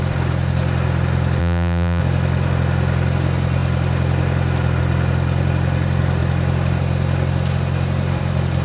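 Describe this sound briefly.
Farmall 140 tractor's four-cylinder engine running at a steady speed while the tractor drives: a constant low drone that does not change in pitch or level.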